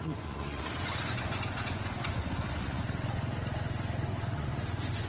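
A motorbike engine running steadily with a low, even throb. There is a short knock about a third of a second in.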